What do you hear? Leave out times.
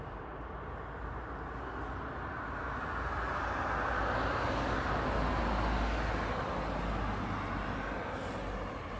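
A car passing by on the road.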